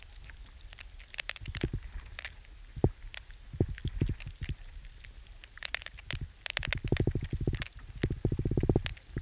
Ilciukai, Lithuania, underwater
river Sventoji. hydrophone at the abandoned watermill
Utenos apskritis, Lietuva, April 2020